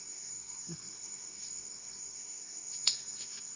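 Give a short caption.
Steady, high-pitched chorus of insects.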